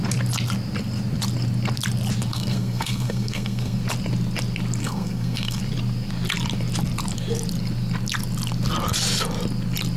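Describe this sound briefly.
A person chewing and biting rice with squid and rendang eaten by hand, close to the microphone: many small sharp mouth clicks throughout, over a steady low hum.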